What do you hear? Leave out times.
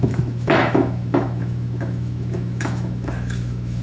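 Scattered knocks and clicks on a hardwood floor as a poodle puppy bats, drops and chews a frozen teething ring, some in quick clusters.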